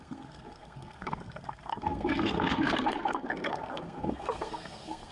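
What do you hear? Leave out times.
Scuba diver breathing through a regulator underwater.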